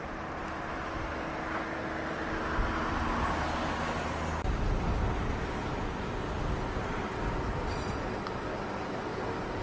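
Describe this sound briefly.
Steady rumble of vehicle engines running.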